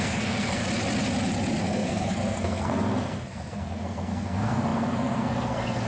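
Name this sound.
car engine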